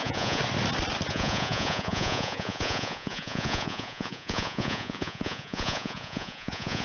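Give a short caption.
Dense, rapid gunfire from Kalashnikov-pattern assault rifles.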